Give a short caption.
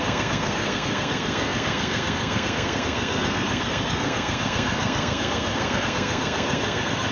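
Truck-mounted mobile rice mill running, its engine and milling machinery making a steady, unchanging mechanical noise.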